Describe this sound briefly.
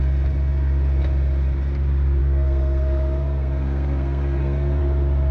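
John Deere 1025R subcompact tractor's three-cylinder diesel engine running steadily.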